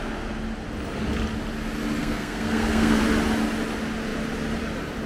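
A steady low mechanical hum over a constant background rush, swelling a little about two and a half seconds in.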